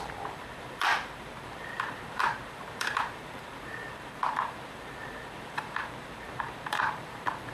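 Small screwdriver clicking and scraping against the plastic housing of a Grundig hair clipper as it is worked into holes to pry a part loose: irregular sharp clicks, the two loudest about half a second and a second in, then lighter clicks scattered throughout.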